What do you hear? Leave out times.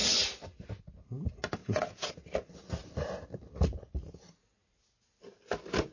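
Clear plastic deli-cup lid being handled and pressed back onto the cup.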